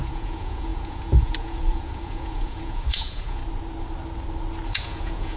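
A metal carabiner clicking twice, two sharp clinks nearly two seconds apart, the first ringing briefly, over a faint steady hum.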